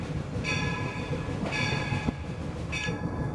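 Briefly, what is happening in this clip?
A replica 4-4-0 steam locomotive drifts closer.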